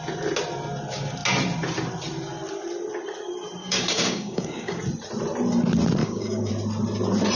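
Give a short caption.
Metal cutlery and dishes clinking at a kitchen sink: a few sharp clanks.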